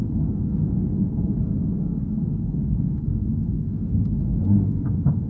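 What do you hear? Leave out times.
Mk8 VW Golf GTI's turbocharged 2.0-litre four-cylinder and exhaust heard from inside the cabin while cruising at low speed: a steady low drone with road rumble.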